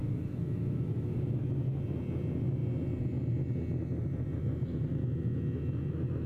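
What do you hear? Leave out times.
Layered steady drone.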